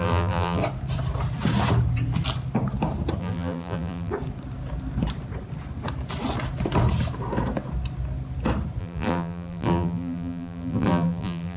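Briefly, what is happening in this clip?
Cardboard shipping box being opened by hand: scattered sharp clicks and snaps, with scraping, rubbing and tearing of cardboard and packing tape.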